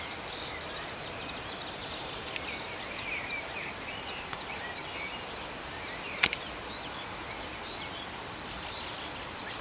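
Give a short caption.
Several songbirds singing faintly over a steady outdoor hiss, with short chirps, whistled notes and fast ticking trills throughout. A few sharp clicks stand out.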